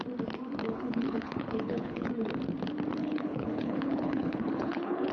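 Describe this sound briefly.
Car engines running on a drag-strip start line, a steady hum that slowly rises in pitch. Over it comes a dense patter of sharp ticks from rain.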